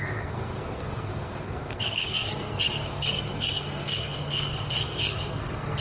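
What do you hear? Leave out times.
Birds twittering and calling in the garden.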